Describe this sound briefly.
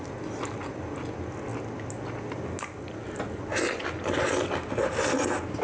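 Eating sounds: chewing and wet mouth noises from a person eating boiled pork and broth-soaked cabbage with his hands.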